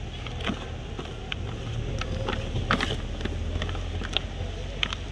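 Irregular light clicks and knocks of a pestle and spoon in a mortar as a papaya salad is tossed, over a low steady rumble.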